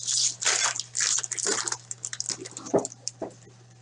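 Crinkling of a hockey card pack's foil wrapper and rustling of cards being handled, in irregular bursts of crackle followed by a few short clicks and snaps.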